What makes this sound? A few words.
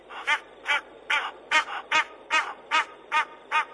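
animal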